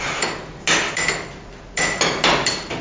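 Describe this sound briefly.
Metal teaspoon clinking against the inside of a stemmed dessert glass as it stirs and mashes a coffee-soaked biscuit.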